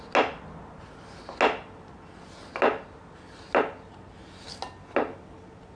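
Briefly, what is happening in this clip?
Knife chopping on a cutting board.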